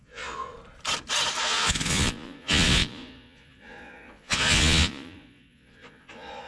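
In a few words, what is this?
power wrench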